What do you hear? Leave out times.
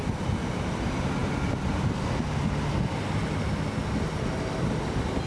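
Double-stack intermodal freight train rolling across a steel railroad bridge: a steady low rumble of the container cars' wheels on the rails.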